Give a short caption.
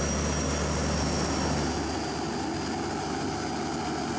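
Hydraulic excavator diesel engines running under working load, with a steady high whine that drifts slowly in pitch.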